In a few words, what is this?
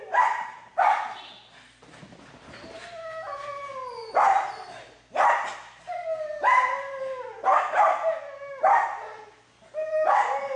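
dog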